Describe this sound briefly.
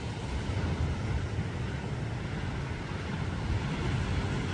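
Wind buffeting the microphone on a high, exposed spot, a steady low rumble that rises and falls with the gusts.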